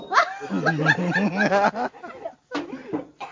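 Loud laughter: a quick run of repeated bursts starting about half a second in and lasting about a second and a half, amid conversation.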